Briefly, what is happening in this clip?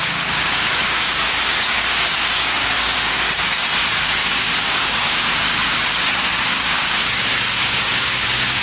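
Steady, even outdoor hiss of nature ambience, with a few faint, short, high bird chirps scattered through it.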